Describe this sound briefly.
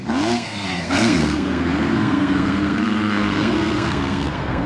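Dirt bike engine revving, its pitch rising and falling again and again with throttle and gear changes.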